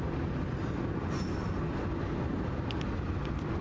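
Steady low road rumble inside a moving car, from tyres and engine, driving on an unpaved country road, with a few faint ticks near the end.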